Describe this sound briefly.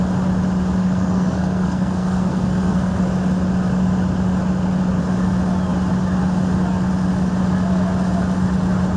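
Fire apparatus engine running steadily at constant speed: a steady low hum over an even wash of noise.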